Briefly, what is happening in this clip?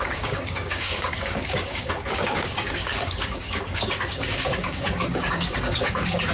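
Several small dogs scuffling and playing on a tiled floor, their claws clicking and tapping on the tile throughout, with scattered small dog sounds.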